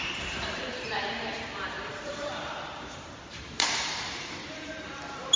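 A single sharp smack of a badminton racket hitting a shuttlecock about three and a half seconds in, ringing on in a large hall, with indistinct voices before it and a brief high squeak near the end.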